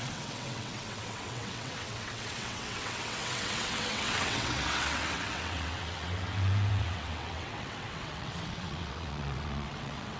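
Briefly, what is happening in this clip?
Street traffic on a wet, slushy road: steady road noise.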